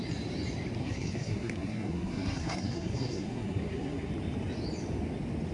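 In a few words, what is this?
bird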